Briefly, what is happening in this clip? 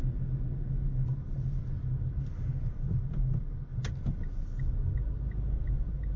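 Steady low rumble of engine and road noise inside a Mitsubishi car's cabin while driving.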